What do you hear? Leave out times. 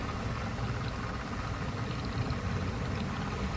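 Model trains running on the layout: a steady mechanical rumble with an engine-like hum, with a couple of faint clicks.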